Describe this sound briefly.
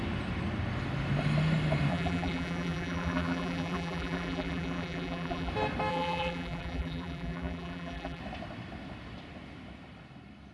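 City street traffic, vehicles' engines and tyres running steadily.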